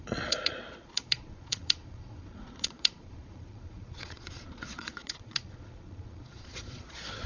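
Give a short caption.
Light, sharp plastic clicks and taps, scattered and often in pairs, from a solar motion-sensor LED light's plastic housing and hinged heads being handled and moved.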